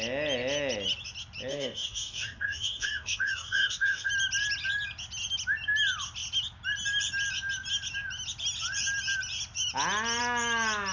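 Sooty-headed bulbul fledglings chattering shrilly and without a break, begging calls of hungry young birds. A man whistles a run of short, level notes through the middle. His drawn-out, wavering voice is heard at the start and again near the end.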